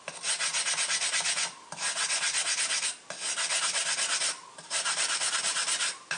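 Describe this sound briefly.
A wooden block rubbing a wet, coarse 120-grit abrasive powder slurry along a steel kitchen knife blade in long, straight strokes.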